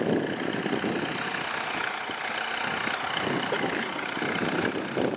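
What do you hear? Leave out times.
1939 Allis-Chalmers Model U tractor's four-cylinder engine running steadily under load, pulling a trailed plough.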